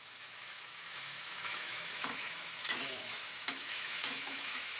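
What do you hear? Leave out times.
Pork tocino sizzling as it fries in oil in an aluminium wok on lowered heat, with sharp clicks here and there as tongs turn the pieces against the pan.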